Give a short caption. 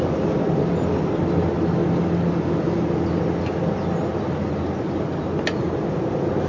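Steady low engine drone heard from a distance across the water.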